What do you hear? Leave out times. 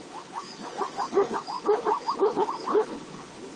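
Animal calling from a migrating herd of wildebeest and zebra.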